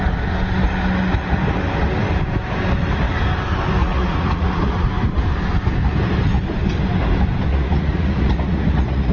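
South Western Railway Class 444 Desiro electric multiple unit running past: a steady rumble of wheels on rail with light clicks over the joints and a low steady hum, which drops away about a second in and returns a couple of seconds later.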